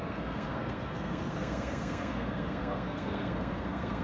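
TRA EMU500 commuter train pulling slowly into a station platform, a steady low rumble of its motors and wheels.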